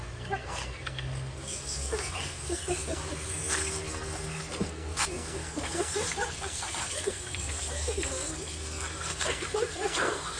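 Garden hose spray nozzle running steadily onto a man's face as he rinses out pepper spray, with short non-word vocal sounds from him throughout.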